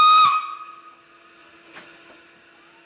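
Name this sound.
steam locomotive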